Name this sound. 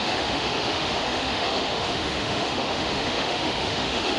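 train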